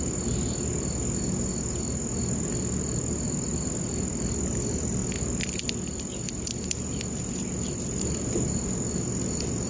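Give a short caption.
Insects chirping.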